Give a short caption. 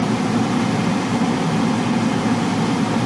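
Car air-conditioning/heater blower running steadily, with air rushing from the dash vents.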